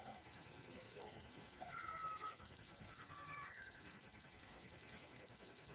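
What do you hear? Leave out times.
A cricket trilling steadily.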